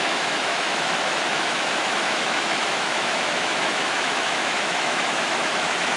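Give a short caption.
Waterfall plunging down a rock face into a pool.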